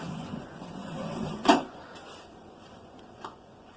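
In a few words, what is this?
knock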